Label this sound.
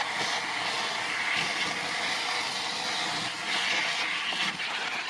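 vacuum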